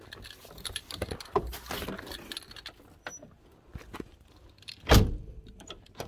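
Keys jangling and a run of small clicks and rattles as a car door is unlocked and opened, then one loud thump about five seconds in from the door.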